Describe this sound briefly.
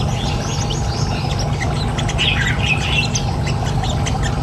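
Olive-backed sunbirds chirping at a trap cage in quick high calls.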